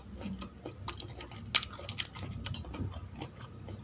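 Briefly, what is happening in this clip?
Close-up eating sounds: chewing and wet mouth smacks of rice and chicken liver curry eaten by hand, with fingers mixing rice on a steel plate.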